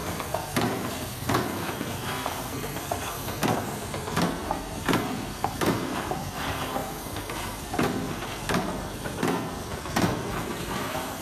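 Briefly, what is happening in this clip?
Automatic 18650 battery-cell spot welding machine cycling in no-load run mode.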